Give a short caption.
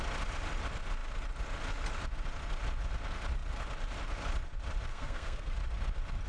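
Massey Ferguson tractor's diesel engine idling steadily with a deep, even rumble.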